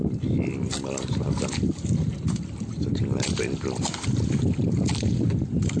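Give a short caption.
Water slapping and splashing against the hull and outrigger float of a jukung outrigger canoe moving over choppy sea, with many short irregular slaps over a low rumble.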